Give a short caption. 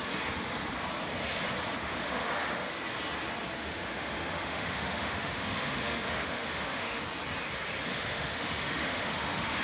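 F-35B Lightning II hovering on its single Pratt & Whitney F135 jet engine and lift fan: a loud, steady jet roar that swells and eases slightly without stopping.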